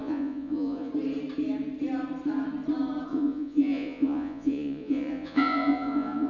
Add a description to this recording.
Chanting, In front of the temple, Rainy Day